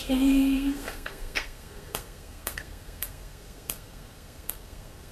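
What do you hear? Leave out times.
Handling noise.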